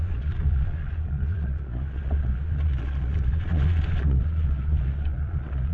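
Rumble and rattle of a 15-inch gauge railway carriage rolling along the track, heard from inside its rear compartment, with wind buffeting the microphone. A few sharp knocks come about four seconds in.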